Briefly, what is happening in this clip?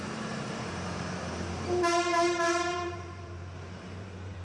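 Los Angeles Fire Department ambulance driving past, its engine and road noise building.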